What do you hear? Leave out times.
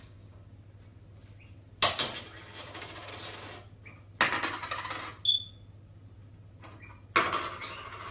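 A tennis ball rolling and knocking across a hard, glossy tabletop as a budgerigar pushes it. The sound comes in separate bursts with sudden starts.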